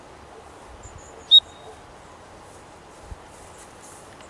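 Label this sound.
field ambience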